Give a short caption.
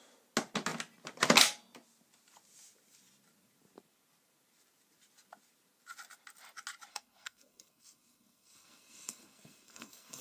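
Hard plastic vacuum cleaner parts being handled and fitted together.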